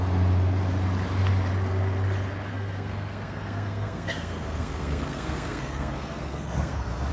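Road traffic with a motor vehicle's engine running, a steady low rumble that eases about halfway through, with a single sharp click about four seconds in.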